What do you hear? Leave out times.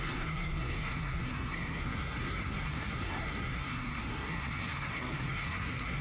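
A quad (ATV) engine running while riding over a gravel track, mixed with wind noise on the microphone.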